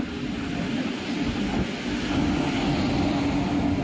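Indian Railways passenger coaches rolling past close by: a loud, steady rumble of wheels on rails with a low hum running under it.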